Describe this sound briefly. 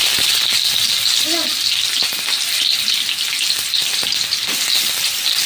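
Sliced onions hitting hot oil and cumin seeds in a steel kadhai.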